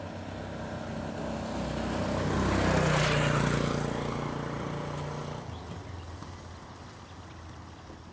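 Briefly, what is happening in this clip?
A motor vehicle passing by.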